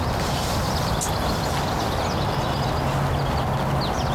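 Many small birds chirping in short rising notes, over a steady rush of background noise.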